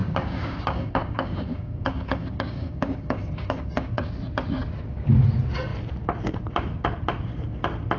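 Chalk on a blackboard: a quick run of sharp taps and clicks, about three or four a second, as someone writes. A single dull thump about halfway through.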